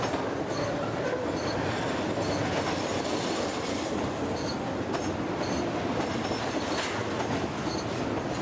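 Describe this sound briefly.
Double-stack container wagons of a long freight train rolling past at speed: a steady rumble of steel wheels on rail with a rapid, rhythmic clicking.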